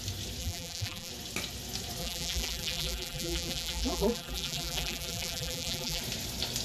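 Butter and garlic sizzling gently in a frying pan, a steady faint frying hiss with scattered small pops.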